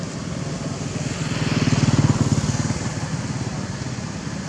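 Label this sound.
motorcycle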